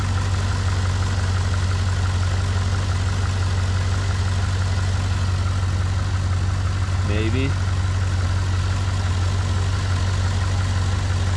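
Chevrolet Corvette V8 idling steadily with the hood open.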